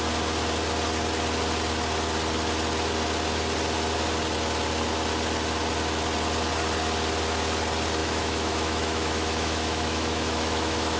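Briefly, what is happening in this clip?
Cessna 172's piston engine and propeller droning steadily in flight, heard from inside the cabin.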